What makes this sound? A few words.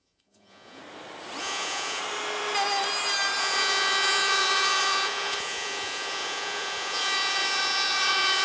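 router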